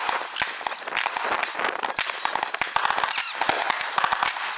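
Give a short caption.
Fireworks display.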